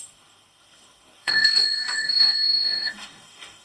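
An electric doorbell rings once, a bright, loud ringing of about a second and a half that starts about one and a half seconds in and cuts off sharply.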